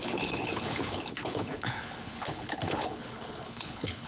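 Scattered light clicks and cloth rustling as a sewn cotton mask is pulled free from under a sewing machine's presser foot and handled.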